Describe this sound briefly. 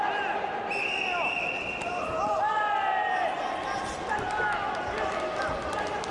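Several voices shouting and calling out over a full-contact karate bout in a large hall.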